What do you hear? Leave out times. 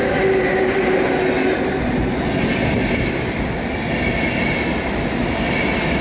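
A DSB Class EB (Siemens Vectron) electric locomotive passes close by at the head of an express.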